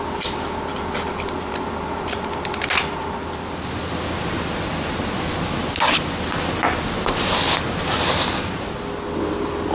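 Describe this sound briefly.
Paper and stationery handling at a desk: scattered taps and clicks, with rustling and scraping stretches as a kraft-paper square is pressed down onto a ring-binder journal page.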